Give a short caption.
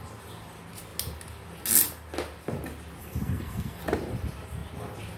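Electric fan motor being taken apart by hand: irregular clinks, knocks and scrapes as the metal motor housing, rotor and screwdriver are handled and set down.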